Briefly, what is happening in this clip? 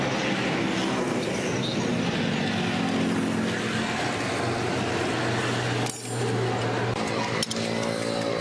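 Steady running of nearby motor vehicle engines and street traffic, with a low hum that shifts in pitch a few times. A few sharp metallic clicks from the lug wrench on the wheel nuts stand out against it.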